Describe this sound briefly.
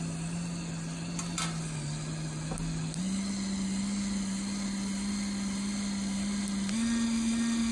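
Small motor of a vibrating silicone cock ring with a licking tongue buzzing, its hum shifting pitch in steps as the button cycles through speed settings.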